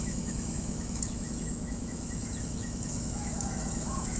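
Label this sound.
geese and ducks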